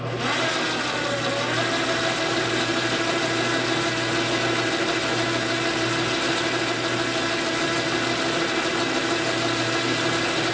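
JET metal lathe switched on about half a second in, then running steadily with its chuck spinning: a constant machine hum with a whine from the motor and headstock gears.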